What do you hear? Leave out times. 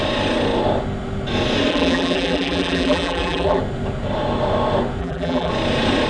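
Skew chisel cutting a spinning mahogany spoon blank on a wood lathe.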